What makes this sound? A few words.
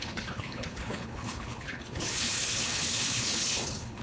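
water tap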